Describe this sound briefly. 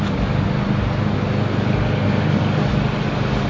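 Steady hum of a running machine, with a droning low tone that holds throughout.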